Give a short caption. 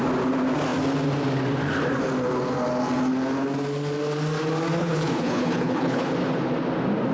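BMW race car engine revving hard through a slalom, its pitch climbing and dropping again and again as the throttle comes on and off.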